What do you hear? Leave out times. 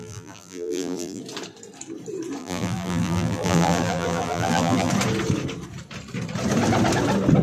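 Many domestic pigeons cooing together in a small loft, a continuous low warbling coo. Repeated bursts of rough noise come over it.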